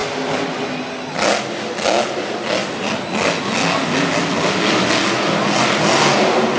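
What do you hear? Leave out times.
Grave Digger monster truck's supercharged V8 revving hard again and again.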